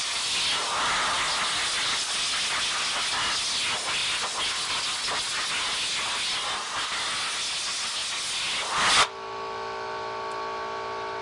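Compressed-air blow gun blasting dust off a drum-brake backing plate and hub: a loud, steady hiss that cuts off sharply about nine and a half seconds in. A quieter steady hum with several pitches carries on after it.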